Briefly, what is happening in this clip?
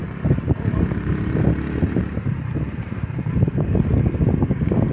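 Wind buffeting the microphone over the rumble of a moving vehicle, a dense steady roar with irregular thumps.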